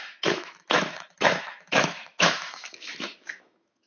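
A claw hammer smashing hard clear-plastic clamshell packaging resting on a stone countertop: about eight blows, roughly two a second, the first the loudest, stopping near the end.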